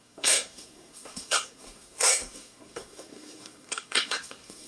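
Five or six sharp, irregular clicks and knocks, the loudest about half a second and two seconds in.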